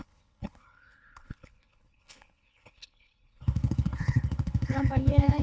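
Motorcycle engine running with a fast, even thudding beat. It comes in suddenly about three and a half seconds in, after a quiet stretch.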